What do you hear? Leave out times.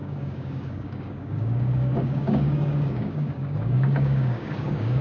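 Jeep Cherokee XJ engine running under load as the Jeep drives off-road.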